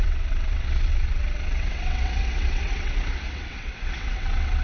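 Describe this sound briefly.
A racing engine revving, its pitch climbing and falling several times as it accelerates and lifts off, over a heavy low rumble that comes and goes.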